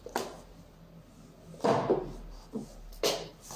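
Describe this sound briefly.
Books being handled: irregular knocks and short paper rustles as books are picked up, flipped through and set down on the bookstand.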